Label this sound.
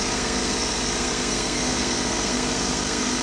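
electrical hum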